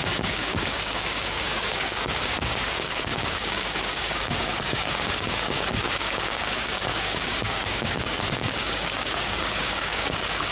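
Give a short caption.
Steady rain falling: an even hiss dense with sharp drop ticks.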